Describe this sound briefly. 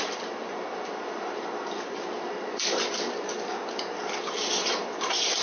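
A fortune cookie being handled and broken open.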